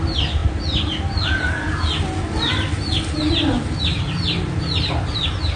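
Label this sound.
bird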